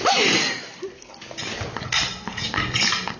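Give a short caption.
A metal fork and spoon clink and scrape against a ceramic dinner plate in irregular bursts.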